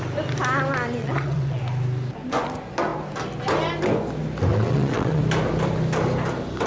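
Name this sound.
footsteps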